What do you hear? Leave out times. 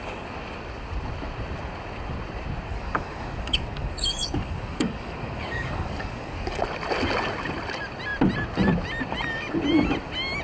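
Water splashing and hard knocks against a kayak hull as a large red drum is wrestled at the kayak's side and hauled aboard.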